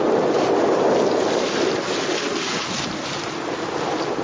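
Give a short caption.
Wind buffeting the microphone over the sea around a small open fishing boat.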